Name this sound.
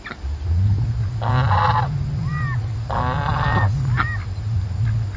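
goose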